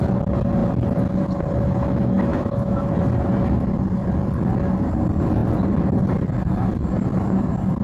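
Cairo Metro train running on surface track, heard from inside the carriage: a steady low rumble of wheels and running gear, with a thin steady whine that fades out about halfway through.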